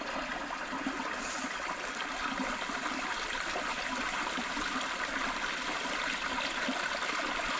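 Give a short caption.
A small rocky stream running and splashing over a little cascade, a steady rush of water whose loudness shifts a few times.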